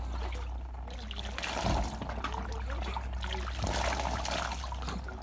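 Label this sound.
poured water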